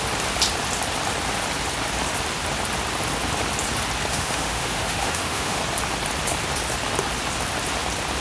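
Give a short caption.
Steady rain falling on wet, puddled pavement, an even hiss of many drops with a few single drops ticking out now and then.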